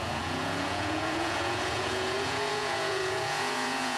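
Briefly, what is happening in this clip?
Ford F-series pickup engine at full throttle pulling a weight-transfer sled.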